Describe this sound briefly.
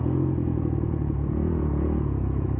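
Dirt bike engine running hard while being ridden, its pitch rising and falling over and over as the throttle is opened and closed.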